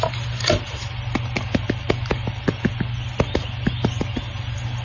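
Light, irregular taps, a few a second, of ink being dabbed onto paper, over a low steady hum.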